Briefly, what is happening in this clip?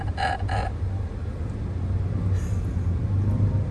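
Steady low rumble of a car's engine and road noise inside the cabin while driving.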